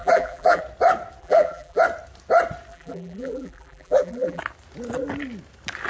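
A dog barking off-camera, about seven barks in quick succession, then a few lower drawn-out calls that bend up and down in pitch. A brief rustle of soil being pressed down by hand comes near the end.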